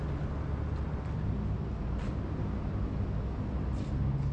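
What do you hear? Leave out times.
Chevrolet Silverado pickup truck engine running as the truck slowly backs up, over steady traffic hum, with a few light knocks.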